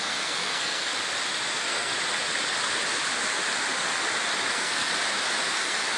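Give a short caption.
Mountain stream running over stones and small riffles: a steady rush of water.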